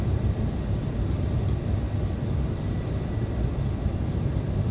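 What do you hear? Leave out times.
Steady cabin noise of an Embraer E170 airliner on final approach: a low rumble from its GE CF34-8E turbofan engines and the rush of air around the fuselage, heard from inside the cabin, with a faint steady high whine.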